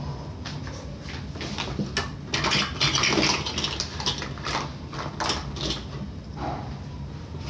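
Writing by hand on paper: a run of short, scratchy strokes with small taps and knocks, busiest from about two and a half to four and a half seconds in.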